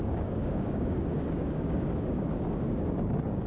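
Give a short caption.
Steady wind rushing over a harness-mounted camera microphone in paraglider flight.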